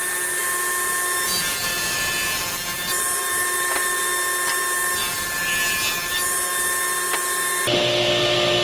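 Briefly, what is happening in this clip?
Table saw running and ripping the edges of 2x4 pine blocks square against the fence, a steady whine with cutting noise that varies as each block is fed through.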